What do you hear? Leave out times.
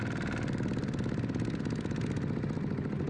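Two-wheel walking tractor's single-cylinder diesel engine running steadily under load as it hauls a loaded trailer through mud. Its pitch sags and recovers a few times.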